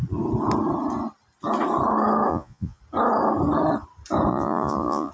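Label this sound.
dog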